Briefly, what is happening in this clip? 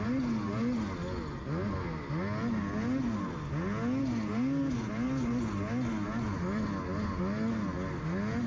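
Snowmobile engine under hard, changing throttle.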